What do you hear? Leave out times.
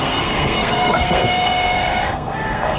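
Celestron NexStar 8SE's motorized go-to mount slewing to a new target.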